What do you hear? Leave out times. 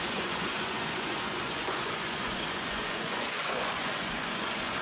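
Several robot vacuum cleaners running together, a steady mechanical hum of their motors and brushes, with a few brief knocks.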